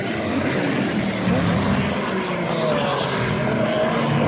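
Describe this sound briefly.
Several vintage race-car engines at once, V8s and Porsche flat-sixes, running through a slow corner, their overlapping pitches gliding down and up as the cars pass.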